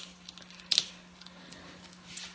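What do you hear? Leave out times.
Plastic shrink-wrap crackling and crinkling as it is slit with a small knife and pulled off by hand.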